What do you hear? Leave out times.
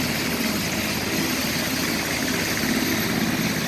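Loud, steady aircraft engine noise.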